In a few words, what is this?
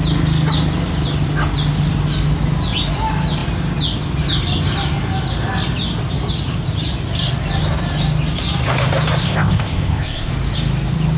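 bird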